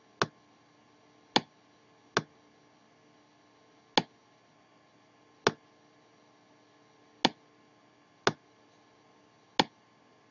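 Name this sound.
mouse click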